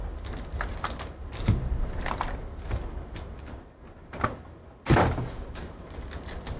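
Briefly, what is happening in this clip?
Hands opening a trading-card hobby box and its foil card packs: scattered clicks, rustles and crinkles of cardboard and wrapper.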